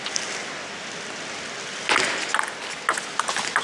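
Table tennis ball clicking off the rackets and the table as a rally gets under way. After two quiet seconds comes one loud double click, then a quick run of lighter clicks, a few each second.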